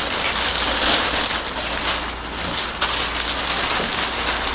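Plastic mattress bag crinkling and rustling as a bagged mattress is lifted and flipped, with a steady low hum underneath.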